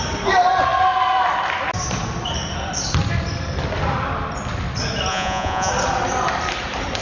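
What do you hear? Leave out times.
Indoor basketball game in a reverberant sports hall: a basketball bouncing on the hardwood court, short high sneaker squeaks, and players and spectators calling out over one another.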